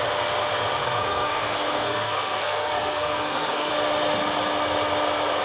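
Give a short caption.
Spindles of a three-head CNC router running and cutting grooves into a wooden board.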